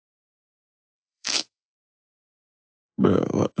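Dead silence, broken by one short hiss about one and a half seconds in, then a man's voice near the end.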